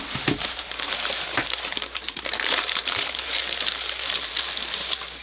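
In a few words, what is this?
plastic wrapper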